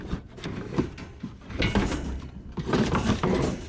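Tools and metal junk clattering and scraping as a small Homelite chainsaw is dragged out from among them, with several sharp knocks.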